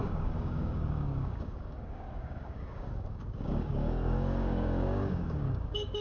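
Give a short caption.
Motorcycle engine under way.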